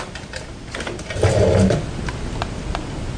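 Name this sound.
drill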